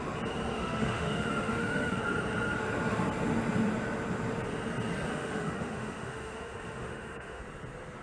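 Subway train running past the platform and pulling away: a rumble of wheels on rail with thin, steady wheel-squeal tones. It fades steadily over the last few seconds as the train recedes.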